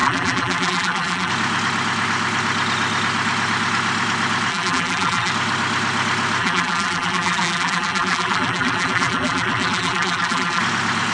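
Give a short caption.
Heavy diesel truck engine idling steadily, with no change in speed.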